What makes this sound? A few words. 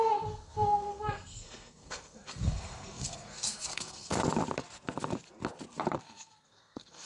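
children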